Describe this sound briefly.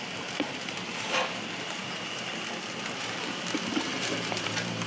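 Kato N scale SD70-series model diesel locomotives running together with a freight train.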